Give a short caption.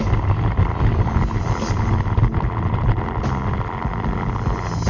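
Quad ATV engine running steadily under way, with wind noise on the microphone and three brief hissing surges.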